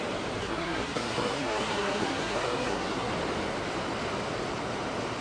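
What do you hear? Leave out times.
Ocean surf washing steadily up a sandy beach, swelling and easing slightly.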